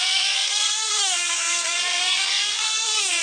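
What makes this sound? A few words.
model aircraft engine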